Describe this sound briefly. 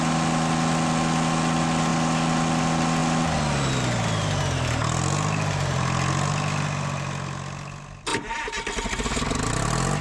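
Detroit Diesel 3-53T turbocharged three-cylinder two-stroke diesel running cold after a start at about freezing, with a high whine over the engine note.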